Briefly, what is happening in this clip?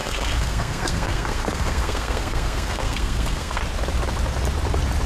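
Rain pattering on leaves.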